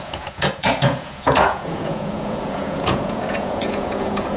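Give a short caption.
Small metal parts of a 1930s portable typewriter clicking and clinking against each other as they are handled and fitted together by hand, in irregular clusters of light taps.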